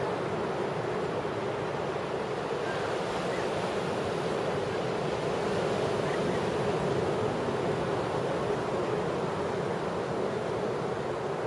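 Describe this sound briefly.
Ocean surf washing onto a rocky boulder shore: a steady rushing hiss of water that swells slightly now and then.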